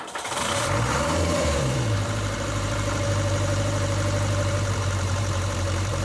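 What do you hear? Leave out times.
Land Rover 2.25-litre four-cylinder diesel starting up and running, its CAV injection pump turned up to full fuel.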